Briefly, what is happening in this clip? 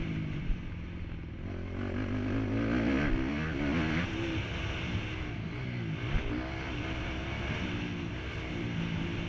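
Honda CRF250 motocross bike's single-cylinder four-stroke engine revving up and down as it is ridden hard around a dirt track.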